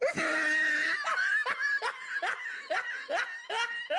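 A person laughing: a drawn-out first laugh, then a steady run of short 'ha' bursts, about two or three a second.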